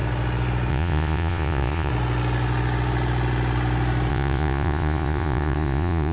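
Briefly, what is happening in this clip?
Swaraj tractor's diesel engine running steadily at an even, low pitch.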